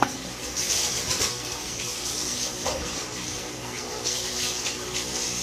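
A steady low hum under a rushing hiss that swells and fades twice. Three light knocks come about half a second in, halfway through and near the end, as phone parts are handled on a silicone work mat.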